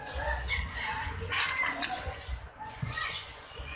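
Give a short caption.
Outdoor background of distant voices and animal calls.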